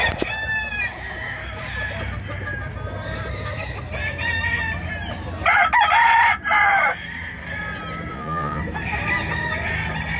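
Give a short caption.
Blueface and Leiper gamefowl crowing several times.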